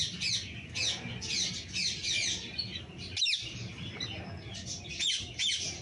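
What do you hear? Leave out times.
Indian ringneck parakeet calling with shrill, high-pitched squawks.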